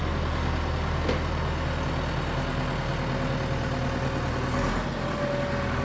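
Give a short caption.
Deutz DX 4.50 tractor's air-cooled diesel engine running steadily, with a held whine as the front loader works.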